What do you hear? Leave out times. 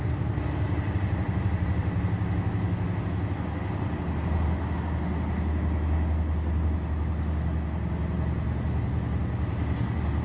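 Steady rumble of an electric regional train running at speed, heard from inside the passenger carriage, with a faint high steady tone above it.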